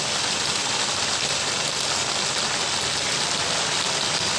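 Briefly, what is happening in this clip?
Fish-and-vegetable tagine simmering in its pan, a steady sizzle and bubbling of the sauce.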